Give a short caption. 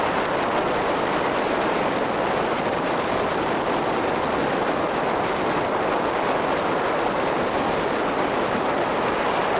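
Steady, loud wind noise on the microphone from the airflow past a hang glider in flight.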